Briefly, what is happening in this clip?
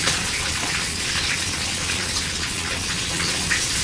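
A piece of fish frying in hot oil.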